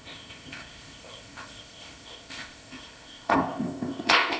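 A whiteboard duster rubbing across a whiteboard, erasing marker writing: faint strokes at first, then two louder rubbing strokes near the end.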